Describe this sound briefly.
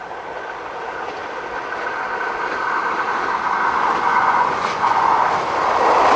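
381 series 'Yakumo' limited express electric train approaching and passing close by.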